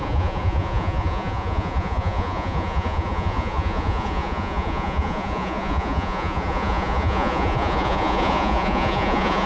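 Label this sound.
truck engine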